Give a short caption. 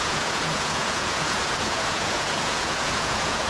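Rain falling steadily on a swimming pool's water surface, an even, unbroken hiss of drops striking the water.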